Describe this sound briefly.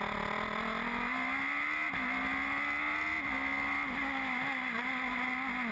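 Radical SR4 racing car's engine heard from on board at speed, its pitch climbing and falling as the car accelerates and slows.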